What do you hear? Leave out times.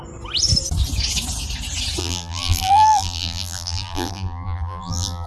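Baby macaque crying: a string of short high-pitched calls, each rising and falling in pitch, mixed with harsher screeches. These are the distress calls of an infant separated from its mother.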